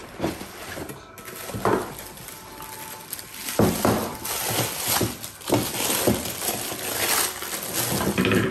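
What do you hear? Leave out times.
Unpacking a small kitchen appliance from its cardboard box: continuous rustling and crinkling of tissue paper and packaging, with several sharp knocks and clinks as the moulded pulp insert and the mini chopper's parts are handled.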